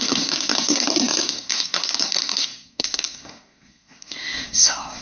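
Fingernails tapping and scratching rapidly on Christmas decorations: a dense run of quick clicks and scrapes for about three seconds, a short flurry after, a brief pause, then softer scratching near the end.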